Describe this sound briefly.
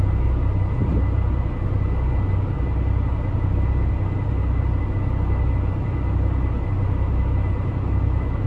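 Steady low engine rumble of a moving vehicle.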